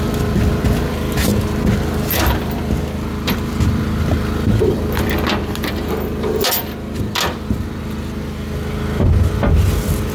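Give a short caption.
A vehicle engine running.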